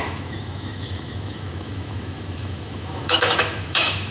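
Mustard seeds sizzling in hot ghee in a stainless steel pan: a steady frying hiss. About three and four seconds in come two sharp metallic clinks.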